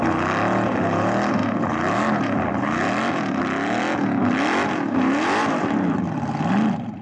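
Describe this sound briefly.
Car engine revving hard during a burnout, rear tyres spinning and smoking on the asphalt.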